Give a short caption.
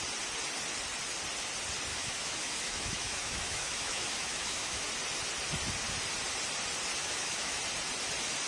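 Heavy rain falling in a steady hiss, with water streaming onto the ground in the last part.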